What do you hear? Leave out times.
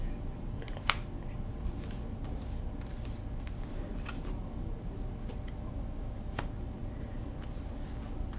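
Tarot de Marseille cards being laid and spread by hand on a cloth-covered table: soft, scattered clicks and snaps of card on card.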